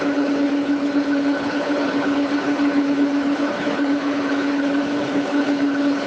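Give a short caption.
Jet airliner engines running at a steady idle: a constant whine made of a few fixed tones over a rushing noise, with no change in pitch or level.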